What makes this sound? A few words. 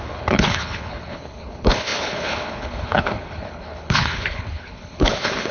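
fireworks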